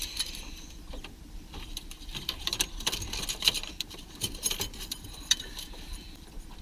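Clicks, knocks and rattles of fishing gear being handled in an aluminium boat, densest about three to five seconds in, over a steady low rumble of the boat underway.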